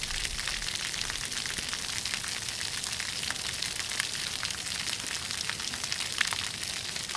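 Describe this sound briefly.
Fountain water jets splashing down onto wet stone paving: a steady spatter of falling water, like rain on a hard surface, with two brief dropouts.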